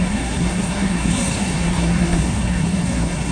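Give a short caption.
LIRR M3 electric multiple-unit trains moving slowly at close range.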